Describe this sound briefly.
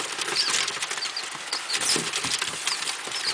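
Day-old pheasant chicks peeping in short, high cheeps, with their feet scratching and pattering on newspaper.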